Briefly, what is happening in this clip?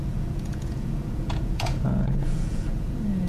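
A few sparse clicks from a computer keyboard and mouse.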